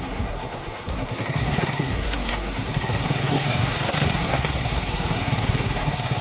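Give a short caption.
Motorcycle engine running while the bike rides along the road, with wind rumbling on the microphone.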